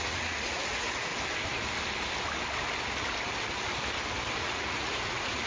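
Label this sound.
motor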